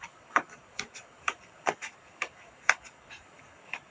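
Pages of a hardcover book being flicked one at a time under a thumb, each page edge giving a sharp tick, about two a second at an uneven pace.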